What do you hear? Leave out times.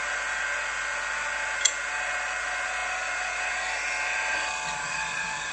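Small milling-drilling machine's spindle running steadily with a centre drill in the chuck, a whine made of several steady tones over a low hum, the drill not yet cutting into the brass bearing.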